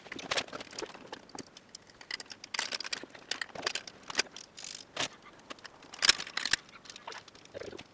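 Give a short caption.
Irregular clicks, clinks and knocks of a steel axle frame and hand tools being handled as the axle is bolted back onto a trike frame.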